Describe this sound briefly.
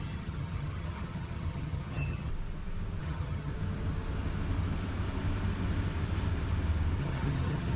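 London bus on the move, heard from on board: a steady low rumble of engine and road, with a couple of sharp clicks or rattles.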